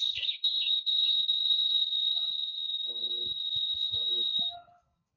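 A loud, steady high-pitched whistling tone on one pitch, held for about four seconds and cutting off abruptly, with faint voices underneath.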